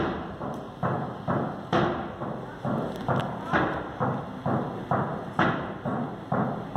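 Hand drum beaten in a steady slow rhythm, about two strikes a second, with every fourth strike louder.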